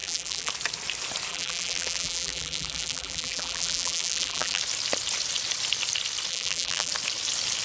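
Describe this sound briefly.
Spice-coated chicken drumsticks deep-frying in hot oil in a metal kadai: a steady sizzle with many small crackles and a few louder pops.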